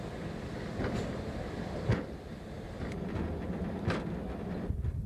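Hi-rail truck running along a railway spur: a steady rumble of its wheels on the rails, with sharp clicks about once a second as the wheels cross rail joints, the loudest about two seconds in.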